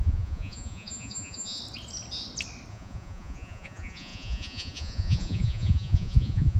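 Small birds chirping and trilling in the wetland, in two spells of high, short calls. A low rumble rises underneath from about five seconds in and is the loudest part near the end.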